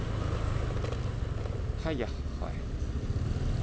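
Steady low wind and road rumble on an action camera's microphone while riding a Honda Vario scooter through traffic, with a short bit of voice about halfway through.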